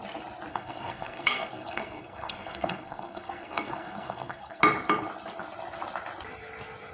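Crab gravy simmering in an earthenware pot over a gas flame, a steady hiss, with a wooden spatula stirring and knocking sharply against the pot several times, loudest about five seconds in.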